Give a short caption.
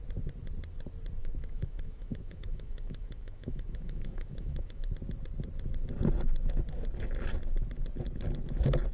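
Underwater ambience picked up by a submerged camera: a dense, fine crackle of tiny clicks over a low rumble, with a faint steady hum.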